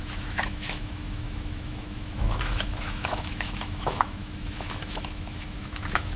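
Pages of a CD lyric booklet turned by hand: a string of short papery swishes and rustles with a few sharper ticks, over a faint steady hum.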